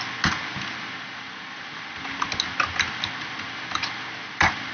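Computer keyboard typing: scattered light keystrokes, with two louder key clicks, one about half a second in and one near the end.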